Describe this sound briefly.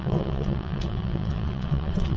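Thunder rumbling low and slowly fading.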